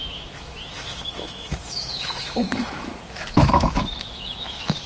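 Small birds chirping faintly in the background, with one sudden loud thump about three and a half seconds in.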